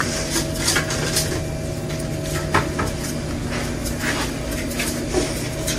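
A few light clicks and taps from a metal seasoning shaker can shaken over bento rice, over a steady low room hum.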